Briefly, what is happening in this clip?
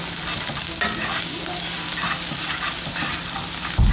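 Oil sizzling in a hot pan during a stir-fry, with a spatula scraping and clicking against the pan a few times.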